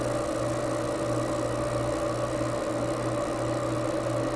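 30-watt fiber laser engraver running as it engraves lettering into an AR-15 lower receiver: a steady machine hum with a constant buzzing tone over hiss.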